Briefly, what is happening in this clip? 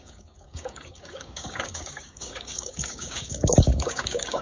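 Liquid pouring from a carton into a slow-cooker crock over raw chicken and vegetables, a faint steady trickle and splash.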